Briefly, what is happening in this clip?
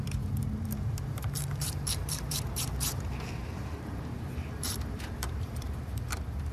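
Metal clinks and rattles of a battery terminal clamp and socket wrench being worked onto the post of a car battery.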